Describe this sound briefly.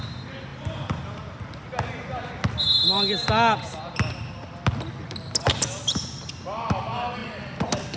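Indoor basketball game on a hardwood court: a basketball bounces in dribbles.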